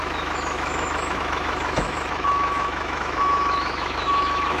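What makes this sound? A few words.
reversing alarm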